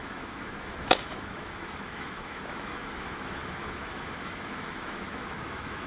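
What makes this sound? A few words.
knock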